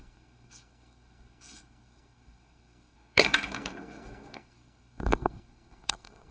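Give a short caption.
Marker pen writing on a sheet of cardboard, a long string of short separate scratchy strokes.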